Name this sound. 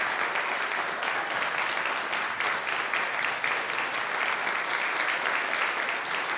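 applause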